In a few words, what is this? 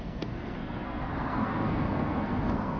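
wind noise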